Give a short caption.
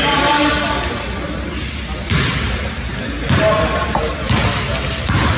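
A basketball bouncing on a gym floor, dribbled over and over in a run of sharp thuds, with brief sneaker squeaks on the court.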